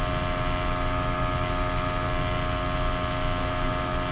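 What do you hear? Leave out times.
Microhematocrit centrifuge running: a steady hum made of several held tones.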